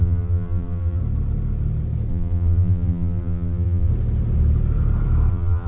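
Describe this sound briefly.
Cummins inline-six diesel engine of an International HV607 utility truck running steadily at low speed, heard from inside the cab as the truck rolls slowly.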